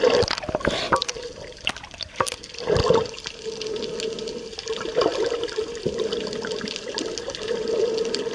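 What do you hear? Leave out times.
Muffled underwater water noise picked up by a submerged camera: a hum that swells and fades.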